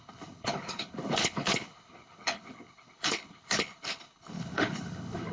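Pine boards clacking and knocking against one another and a wooden tabletop as they are handled and set down: about seven sharp wooden clacks at irregular intervals. A faint steady background sound comes in near the end.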